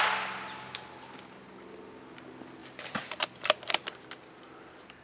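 A single suppressed rifle shot: one sharp crack with a short echoing tail that fades over about a second. About three seconds later comes a quick run of sharp clicks and rattles.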